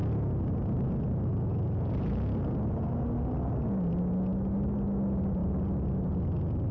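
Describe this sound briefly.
Off-road truck engine running loud in a mud bog.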